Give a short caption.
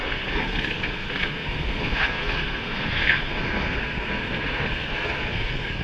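Shallow floodwater sloshing and draining around a leaf-clogged street storm-drain grate as debris is cleared, with a low wind rumble on the microphone.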